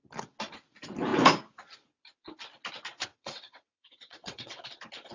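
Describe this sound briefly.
Irregular clicks and scratchy rustling close to the microphone.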